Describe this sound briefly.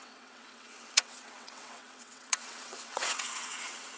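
Fishing tackle being handled during a cast with a baitcasting rod and reel: a cluster of light ticks.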